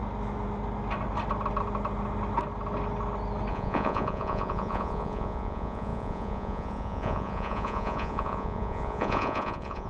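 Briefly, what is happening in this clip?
Combine harvester running steadily, its engine and machinery giving a constant hum with scattered rattles and clicks.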